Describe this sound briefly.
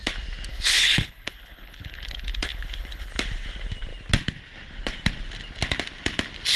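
Fireworks going off: a steady scatter of sharp pops and cracks.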